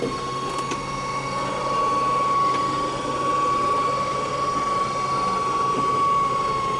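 Travel trailer's electric slide-out room motor running as the slide-out retracts, a steady high whine over a mechanical hum.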